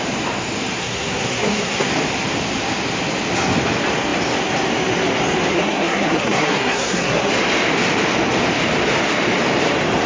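New York City subway train pulling into an underground station, its wheels and cars running along the rails and growing louder as they pass close by.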